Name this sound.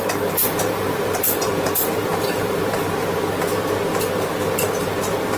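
spray bottle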